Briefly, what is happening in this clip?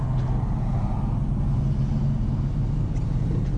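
Steady low engine and road rumble of a vehicle heard from inside its cab.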